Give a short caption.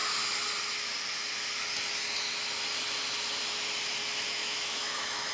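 Electric fan of a carpet-seam cooling weight running steadily.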